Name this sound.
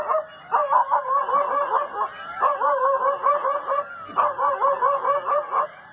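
dog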